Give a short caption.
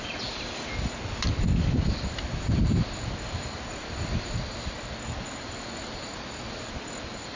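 Steady high-pitched insect trill.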